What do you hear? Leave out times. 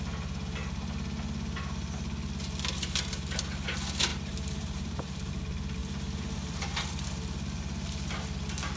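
A truck-mounted grapple crane's engine running with a steady low drone, with several bursts of crackling and snapping as brush and branches are gripped and crushed.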